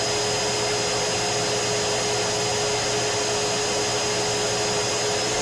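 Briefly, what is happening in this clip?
A K40 desktop laser cutter running, its fans and pumps making a steady whirring drone with a high whine.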